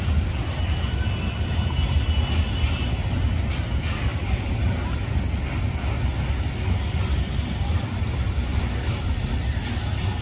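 Steady low rumbling outdoor noise.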